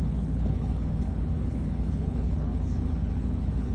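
Ferry underway: the engine's steady low drone, with a rushing noise of wind and water over it.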